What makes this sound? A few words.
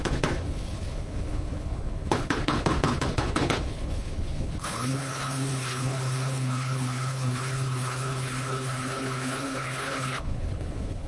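power tools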